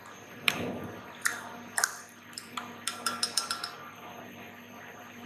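Glassware clinking as a glass dropper is knocked against a glass beaker of water and test tubes: a few single clinks, then a quick run of light clinks.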